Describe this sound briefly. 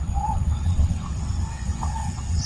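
Outdoor ambience.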